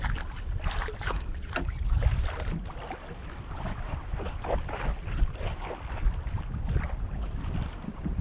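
Wind buffeting the microphone over a choppy sea, with water lapping and slapping against a small outrigger boat's hull in irregular short splashes and knocks.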